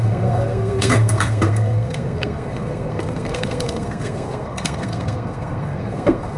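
Kitchen utensils knocking and tapping against an enamel cooking pot as dry ingredients are tipped in and stirred: a few sharp taps at the start, a quick cluster about a second in and a single knock near the end, over a steady low hum.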